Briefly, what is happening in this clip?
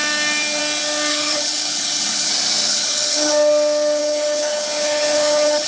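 CNC router spindle whining steadily while its bit carves grooves into a wooden panel, with the hiss of the cut. The whine drops out and comes back several times, and the hissing swells each time it drops.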